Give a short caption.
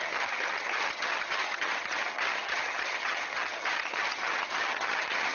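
Sustained applause from a crowd: many hands clapping at once, without a steady rhythm.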